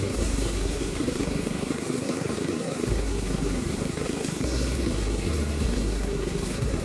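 Gravity-feed air spray gun hissing steadily as it sprays paint onto a motorcycle panel, over the steady hum of an air compressor running.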